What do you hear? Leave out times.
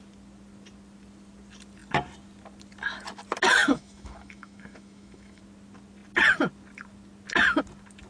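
A woman coughing.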